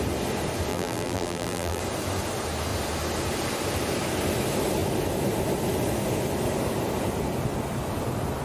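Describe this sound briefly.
Ocean surf breaking and washing up onto a sandy beach.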